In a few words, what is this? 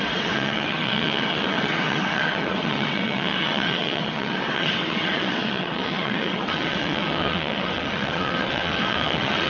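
jet engine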